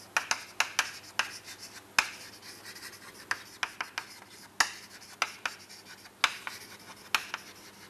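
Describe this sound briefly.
Chalk writing on a chalkboard: a string of short, irregular taps and scratches as each letter is stroked out.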